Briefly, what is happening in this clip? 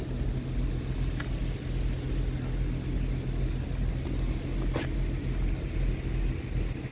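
Scania R tractor unit's diesel engine idling steadily, a low even hum, with a few faint clicks over it.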